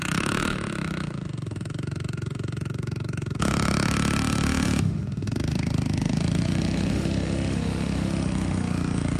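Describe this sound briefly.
ATV engine running at high revs as its tyres spin in deep mud, the machine stuck.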